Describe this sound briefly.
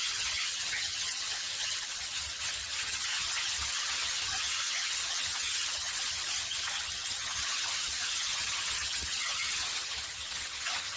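Rice and vegetables sizzling as they are stir-fried over a high flame in a kadai, with a steel spatula scraping and clicking against the pan as it stirs.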